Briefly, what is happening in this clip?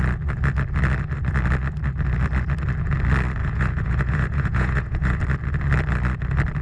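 Wind rushing over the microphone of a camera mounted on a moving road bike: a loud, steady rumble with many small knocks and rattles.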